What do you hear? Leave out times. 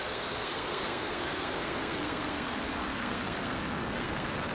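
Loud, steady rush of noise picked up by a camera riding on a high-power model rocket flying on an AeroTech K456 Dark Matter motor: motor exhaust and air rushing past the airframe during the climb, near the top of the microphone's range. A faint tone within the rush slowly sinks in pitch.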